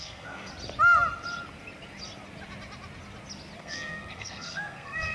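Small birds twittering, with short whistled calls that rise and fall, more of them in the second half. A brief, loud animal call, the loudest sound, comes about a second in.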